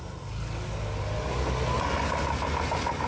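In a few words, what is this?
bulldozer engine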